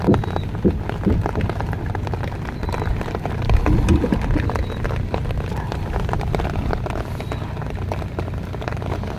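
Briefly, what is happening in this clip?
Steady rain falling, with many small drop ticks throughout.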